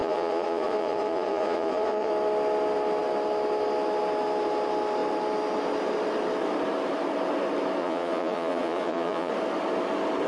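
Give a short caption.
Steady engine and road noise inside a truck's cab while cruising at highway speed.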